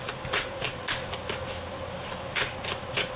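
Tarot deck being shuffled in the hands: cards flicking and snapping against one another in quick, irregular bursts, with a lull of about a second in the middle.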